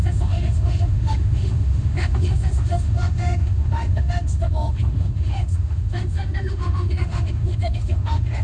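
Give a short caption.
Steady low rumble of a moving open-sided tour vehicle carrying passengers, with people talking over it.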